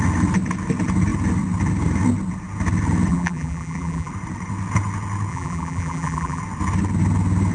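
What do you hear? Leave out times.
ATV (quad) engine running as it drives through tall grass and brush.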